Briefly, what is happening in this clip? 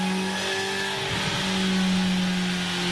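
Kawasaki Z900's inline-four engine running on a dyno through a Scorpion Serket Taper slip-on exhaust.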